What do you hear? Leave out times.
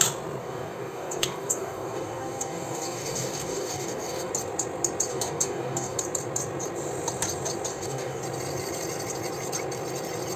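Metal fork beating egg with chopped vegetables in a plastic bowl.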